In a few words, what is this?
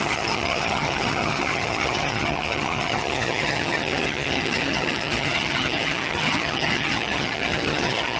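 floodwater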